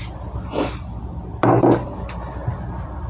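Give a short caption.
Kitchenware knocking and clinking on a tiled countertop, a glass sauce jar among it being set down: a few sharp clatters.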